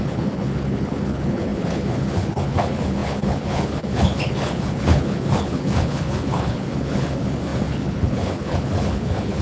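Paint roller on an extension pole being worked back and forth over a large flat projector screen: a repeated rubbing swish that starts about one and a half seconds in, over a steady low hum.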